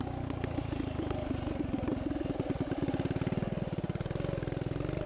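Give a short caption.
Coleman CT200U minibike's 196cc single-cylinder four-stroke engine running hard while the bike is ridden over a dirt trail. Its pitch rises and falls over and over with the throttle, with clatter from the rough ground.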